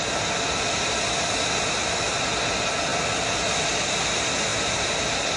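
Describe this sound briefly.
F-35 fighter's jet engine running at ground idle: a steady whine with several high tones over a rush of air noise.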